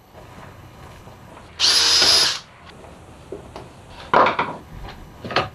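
Cordless drill-driver running in one short burst with a steady high whine, driving a small number four screw through a brass-plated hinge into wood. A sharp knock comes a little after four seconds in, then a few light clicks.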